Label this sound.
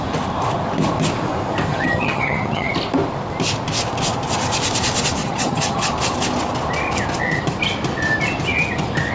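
paintbrush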